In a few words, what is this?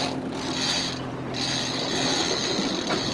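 fishing reel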